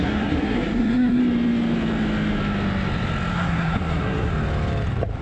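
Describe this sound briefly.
Bajaj Pulsar NS200 single-cylinder engine running while the bike is ridden.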